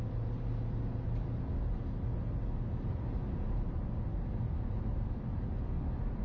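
Nissan X-Trail with a remapped ECU, heard from inside the cabin as it climbs in fourth gear at speed: a steady engine drone mixed with road noise.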